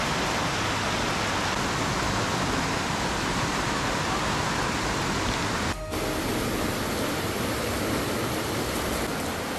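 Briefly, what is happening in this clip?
Fast-flowing river rushing over rocks and rapids.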